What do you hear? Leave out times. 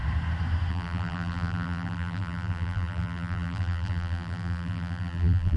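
Wind rumble on a bicycle handlebar camera's microphone while riding on a city road.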